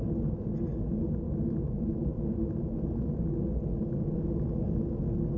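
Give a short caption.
Loud, steady wind noise and tyre noise from a road bicycle descending at speed, picked up by a camera mounted on the bike.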